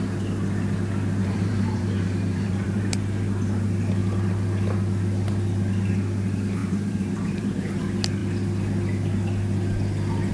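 Aquarium pump running: a steady low hum with water bubbling and trickling, and two sharp clicks, about two and a half seconds in and again about seven and a half seconds in.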